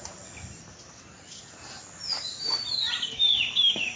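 A bird calling faintly: a run of high notes, each sliding down in pitch, beginning about two seconds in.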